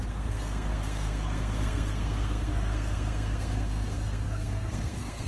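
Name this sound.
road train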